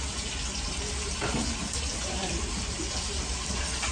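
Large metal pot of liquid heating on the stove toward a boil, giving a steady watery hiss. A few light clinks, the last as a glass pot lid is lifted over the pot near the end.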